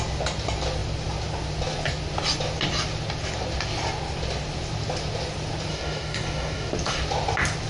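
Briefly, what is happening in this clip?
Scattered light clicks and taps of a kitchen knife and hands working over a stainless steel bowl and wooden cutting board.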